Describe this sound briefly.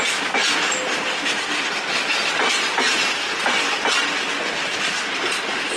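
A long rake of freight hopper wagons rolls past with a steady rumble. The wheels clack over the rail joints in repeated clusters of clicks.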